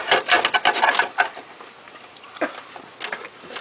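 A plastic toy figure handled and shifted about on a plastic toy bed: a quick run of clicks and taps for about a second and a half, then a few scattered ticks.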